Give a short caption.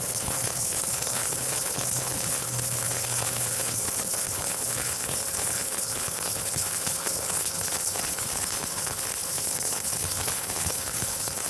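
Stick (shielded metal arc) welding with a 7018 electrode on a vertical-up fill pass: the arc's steady crackling sizzle, with a faint steady hum underneath.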